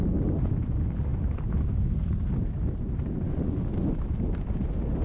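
Loud, steady wind buffeting on the microphone of a camera riding a mountain bike trail, with a few faint knocks and rattles from the bike over rough ground.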